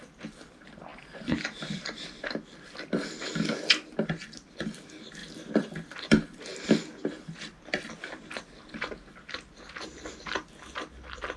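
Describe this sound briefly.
A child chewing and smacking his lips while eating rice and chicken curry with his fingers: irregular wet mouth clicks and chewing, with a few sharper loud smacks.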